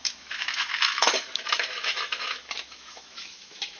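Dry kibble clinking and rattling against a stainless steel bowl as a small dog eats from it. The clatter comes as a quick run of sharp clicks, thickest and loudest from about a second in, then thinning to scattered clinks.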